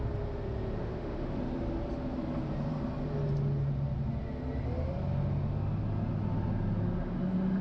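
Caterpillar 950GC wheel loader's diesel engine running while plowing snow, its pitch shifting up and down and rising near the end.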